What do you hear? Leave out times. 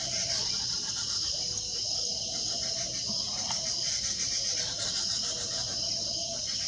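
Birds chirping and calling over a steady high-pitched insect drone.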